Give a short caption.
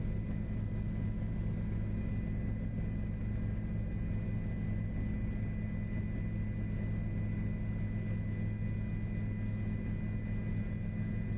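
Helicopter in flight, heard from inside the cabin: a loud, steady drone of engine and rotor with a thin, high whine over it.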